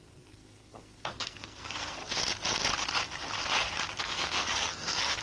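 A faint low hum, then about a second and a half in a dense crackling clatter of many small knocks and scrapes starts and grows louder: picks and shovels working loose heaps of broken bituminous shale.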